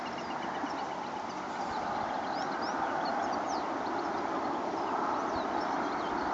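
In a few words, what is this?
bird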